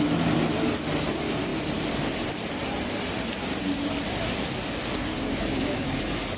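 Heavy rain pouring down steadily on a street, with the engines of passing traffic, a truck among them, running underneath.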